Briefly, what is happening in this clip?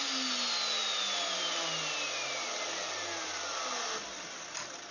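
CNC-mounted Harbor Freight router and its dust-shoe vacuum losing power when a circuit breaker trips mid-cut.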